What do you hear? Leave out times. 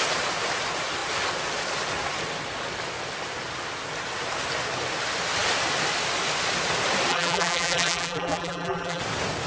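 Sea surf breaking and washing among shoreline rocks, with wind: a steady rushing that swells and eases slowly.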